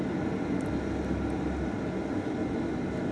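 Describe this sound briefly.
Steady city traffic noise.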